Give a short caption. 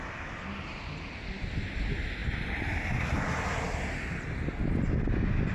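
Road traffic passing: tyre and engine noise of cars swelling and fading.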